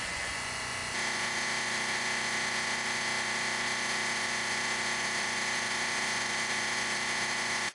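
Steady electrical hum and buzz, a stack of unchanging tones over a faint hiss, with no other sound. It steps louder about a second in and cuts out for an instant near the end.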